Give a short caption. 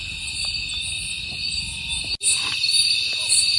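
Crickets chirring in a steady night-time chorus.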